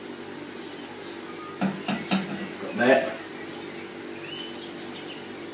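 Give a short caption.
Amber ale being drawn from a keg fridge's beer tap into a glass over a steady low hum.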